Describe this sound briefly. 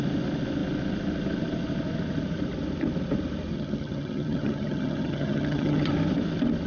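Motorcycle engine idling.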